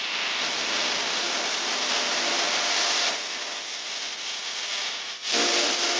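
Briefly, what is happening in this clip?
Hands squishing and rubbing a mashed poha-and-potato mixture against a steel plate, a steady scratchy hiss.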